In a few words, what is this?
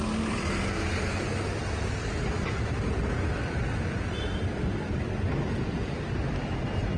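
vehicle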